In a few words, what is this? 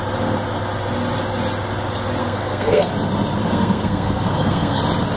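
wood lathe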